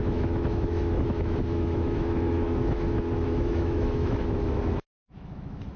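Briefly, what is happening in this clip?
Boat's 20 hp outboard motor running steadily under way, with a steady engine note over wind and water noise.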